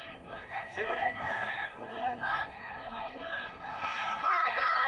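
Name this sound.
shouting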